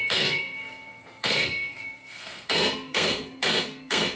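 Hammer blows on the rust-seized front brake drum of a VW Thing, struck to break it loose. About six sharp metallic strikes, each with a short ringing tail; the last four come quicker, about half a second apart.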